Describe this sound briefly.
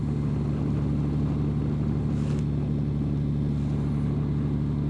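Honda Gold Wing motorcycle's flat-six engine running while riding, over a steady rush of wind and road noise.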